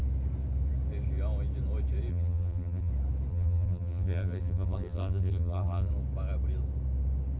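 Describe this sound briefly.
Semi-trailer truck cruising on the highway, heard from inside the cab: a steady deep drone from the engine and the road.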